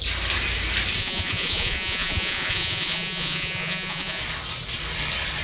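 Water from a garden hose running steadily and splashing onto a small dog being rinsed and the wet concrete floor around it: a continuous hiss.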